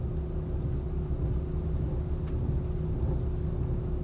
Soundscapes > Urban
Soundscape from inside an express bus in Manhattan Recorded on my iPhone